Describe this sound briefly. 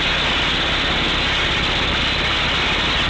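Air hammer drilling down through solid rock for a power-pole hole, its exhaust air blasting rock dust out of the hole: a loud, steady noise with no letup. The drill truck's engine runs underneath.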